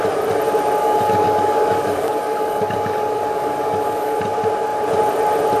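Creek current heard underwater through a submerged camera: a steady wash of flowing water over gravel with an irregular low flutter, and a thin steady tone running through it.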